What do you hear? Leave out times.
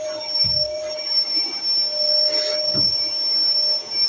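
Canister vacuum cleaner running with a steady high whine, a lower tone coming and going as the hose nozzle works the floor, and a few scattered knocks.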